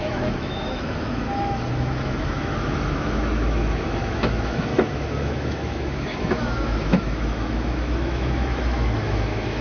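Steady low rumble of a road vehicle heard from on board, with a few sharp knocks, the loudest about halfway through.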